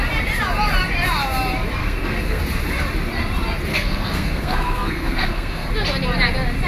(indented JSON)
{
  "title": "Chéngdū Rd, Wanhua District, Taipei City - soundwalk",
  "date": "2012-11-15 14:00:00",
  "description": "Soundwalk, Binaural recordings, Sony PCM D50 + Soundman OKM II, ( Sound and Taiwan - Taiwan SoundMap project / SoundMap20121115-19 )",
  "latitude": "25.04",
  "longitude": "121.51",
  "altitude": "16",
  "timezone": "Asia/Taipei"
}